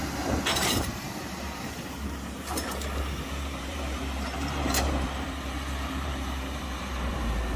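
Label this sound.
heavy machinery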